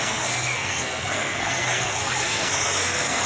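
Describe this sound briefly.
Electric 1/8-scale RC truggies running laps on a dirt track, a dense steady noise of motors and tyres over a low hum.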